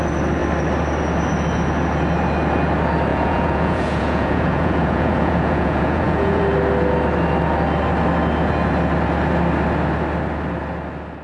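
Steady diesel drone and rumble of an Indonesian passenger train at the station, with a short hiss about four seconds in. The sound fades out near the end.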